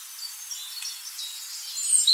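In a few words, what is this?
birds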